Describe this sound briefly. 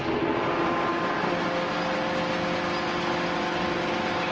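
C92K-125 CNC fully hydraulic die forging hammer striking hot steel in its die, over a steady, loud machine hum with several held tones.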